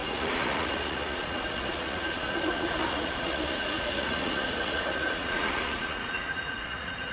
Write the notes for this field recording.
Cockerill-Sambre, Ougrée, blast furnace, pelleting plant, diesel locomotive. Zoom H2 and OKM ear mics.